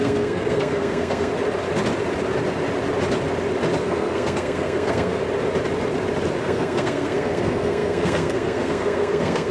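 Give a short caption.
Railroad motorcar (speeder) running along the track: a steady hum with the wheels clicking irregularly over rail joints.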